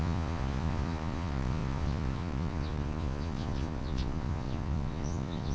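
Birds chirping in short, high notes, many times from about one and a half seconds in, over a steady low outdoor rumble.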